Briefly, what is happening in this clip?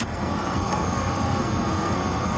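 Truck's dashboard heater/AC blower fan running.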